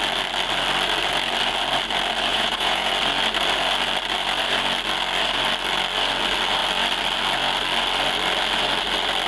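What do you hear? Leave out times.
Small portable engine-driven water pump running steadily at full throttle, mixed with the hiss of water jetting from a pipe into stacked classifier pans.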